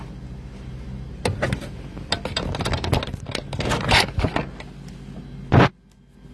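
Handling sounds of a cardstock gift box being set down on a craft table: a run of irregular taps, knocks and rustles. A single loud knock follows near the end, and then the sound cuts off abruptly to dead silence.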